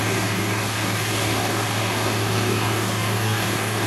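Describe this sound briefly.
Diesel engine of a Dresser motor grader running steadily as the grader works the dirt, with a constant low hum.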